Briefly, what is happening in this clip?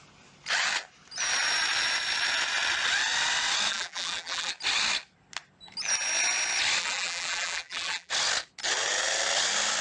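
Ryobi cordless driver, tested free-running.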